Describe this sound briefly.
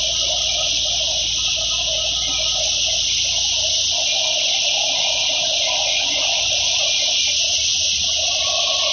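Tractor-driven wheat thresher running steadily while wheat straw is fed into it: a constant loud whirring rush with a high hiss over a faint low hum.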